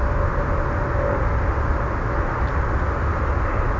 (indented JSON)
{
  "title": "Weetfeld, Hamm, Germany - Lanfermannweg",
  "date": "2014-11-23 17:37:00",
  "description": "quiet autumn fields, air traffic, the motorway about 1 km away…\nstille Herbstfelder, Flugverkehr, noch etwa 1km bis zur Autobahn…\nBefore due to meet some representatives of an environmental activist organization in Weetfeld, I’m out exploring the terrain, listening, taking some pictures…\nEin paar Tage vor einem Treffen mit Vertretern der “Bürgergemeinschaft gegen die Zerstörung der Weetfelder Landschaft”, fahre ich raus, erkunde etwas das Terrain, höre zu, mache ein paar Fotos…\n“Citisen Association Against the Destruction of the Environment”\n(Bürgergemeinschaft gegen die Zerstörung der Weetfelder Landschaft)",
  "latitude": "51.63",
  "longitude": "7.79",
  "altitude": "70",
  "timezone": "Europe/Berlin"
}